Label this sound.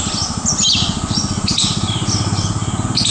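bird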